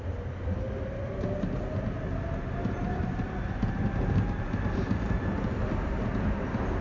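A Sapporo Namboku Line rubber-tyred subway train accelerating. Its motor whine rises slowly in pitch over a low running rumble that grows steadily louder.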